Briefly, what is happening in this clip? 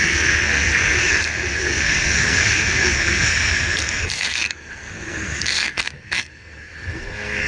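Racing jet ski running at speed, heard from an onboard camera: steady engine noise mixed with wind and water spray.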